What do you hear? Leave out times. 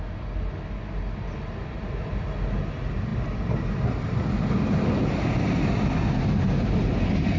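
NS 20 'Kameel' diesel-electric railcar approaching and passing close by on the track.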